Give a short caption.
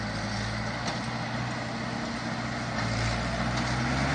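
Mahindra 575 tractor's diesel engine pulling a loaded trailer through soft sand.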